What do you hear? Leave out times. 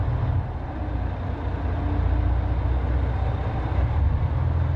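JR Shikoku 2000 series diesel multiple unit pulling out of the station, its diesel engines working under power with a deep, steady rumble as the cars roll past.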